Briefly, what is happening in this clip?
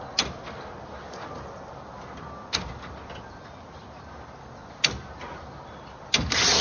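Tin snips cutting through chicken wire one strand at a time.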